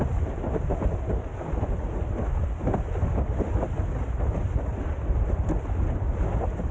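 Heavy wind rumble on the microphone over water rushing and splashing against a Windsurfer LT sailboard as it sails through choppy sea.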